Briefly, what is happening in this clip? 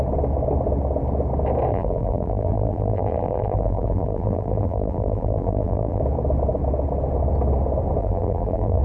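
Marshall 132 tractor engine running, heard from inside the cab.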